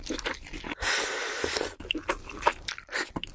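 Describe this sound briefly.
Close-miked chewing and biting of king crab meat.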